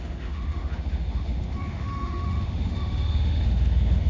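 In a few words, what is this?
diesel locomotive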